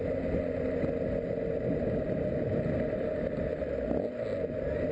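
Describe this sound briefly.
Kawasaki ZX-6R inline-four motorcycle engine heard onboard while riding.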